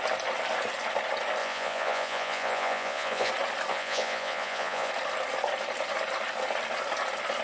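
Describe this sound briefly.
A pork chop sizzling steadily as it deep-fries in hot oil in a Presto electric deep fryer, with a few faint clicks.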